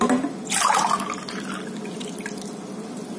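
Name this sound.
water pouring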